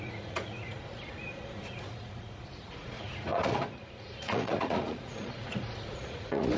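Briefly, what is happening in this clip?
Scattered light clicks.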